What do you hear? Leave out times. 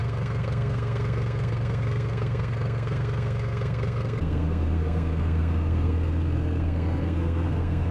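Iveco minibus engine running with a steady low drone. The pitch and level jump abruptly several times.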